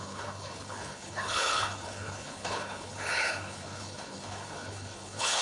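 A man breathing out hard while bench-pressing a barbell: three forceful exhalations about two seconds apart, the last one longest and loudest, over a steady low hum.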